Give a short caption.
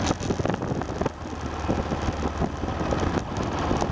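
Aprilia Pegaso 650 Strada's single-cylinder engine running under way, mixed with wind buffeting the bike-mounted microphone.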